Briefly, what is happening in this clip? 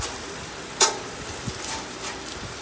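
Cheesesteak meat and peppers sizzling steadily on a Blackstone 22-inch flat-top griddle. Two metal spatulas scrape and clink against the griddle plate a few times as they slide under the food.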